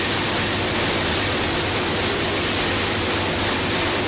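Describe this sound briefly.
CNC stone router's spindle milling a flat stone slab under a water-coolant spray: a loud, steady hissing grind with a faint steady whine.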